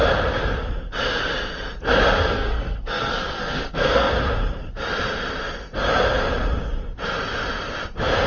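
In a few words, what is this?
breathing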